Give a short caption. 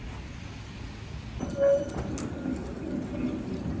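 A 71-407-01 tram running at low speed close by.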